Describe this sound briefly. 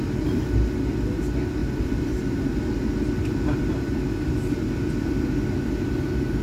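Steady cabin noise of a Boeing 757-200 taxiing after landing, heard from inside the cabin: a constant low rumble with a faint steady hum.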